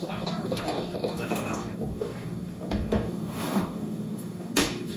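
Beef broth poured from a carton into a plastic measuring cup: a faint trickle of liquid. There are a couple of light knocks, about three seconds in and near the end.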